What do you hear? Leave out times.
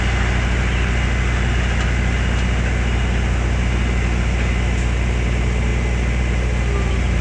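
Diesel engine of a CASE tandem road roller running steadily at a low, even pitch.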